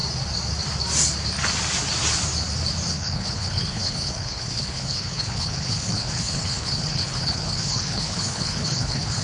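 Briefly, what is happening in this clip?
Steady, high-pitched insect chorus from the forest, a continuous shrill drone that pulses slightly. A low, steady rumble runs underneath.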